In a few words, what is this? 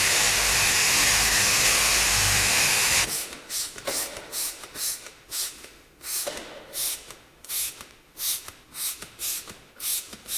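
spray bottle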